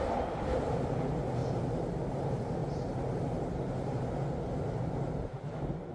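Electric commuter train running along a station platform: a loud, steady rolling rumble with a motor hum, dying away near the end as the train moves off.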